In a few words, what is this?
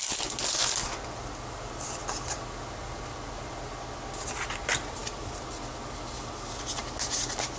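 foil wrapper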